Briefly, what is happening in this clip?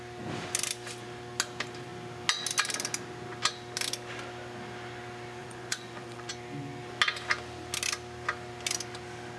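Torque wrench ratcheting and clicking in short bursts, over and over, as the clutch pressure-plate bolts are brought to their final torque of 30 lb-ft, with a steady hum underneath.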